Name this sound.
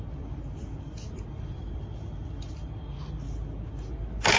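sewing machine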